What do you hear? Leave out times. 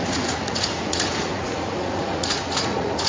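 Camera shutters clicking irregularly, often several in quick succession, as a group photo is taken, over a faint steady room hum.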